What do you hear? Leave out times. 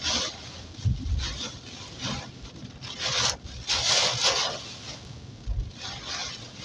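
Car driving through a heavy rainstorm, heard from inside the cabin.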